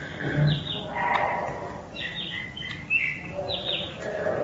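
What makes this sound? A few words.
bird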